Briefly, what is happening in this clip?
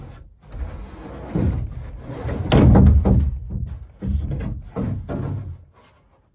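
Thumps and knocks of work on wooden roof boards: a few lighter knocks.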